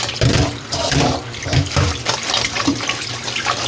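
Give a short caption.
Tap water running into a metal colander of diced squash as a hand stirs and shakes the pieces, with frequent short knocks of the pieces tumbling against the colander.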